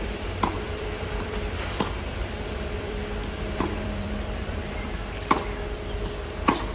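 Tennis rally on a clay court: five sharp racket strikes on the ball, one every second or two, over a faint steady hum.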